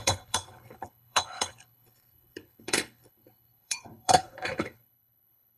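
Clattering and clinking from a Dash mini rice cooker's pot and glass lid as rice is emptied in and the lid is set on, in several quick groups with a short ring about four seconds in; it stops about five seconds in.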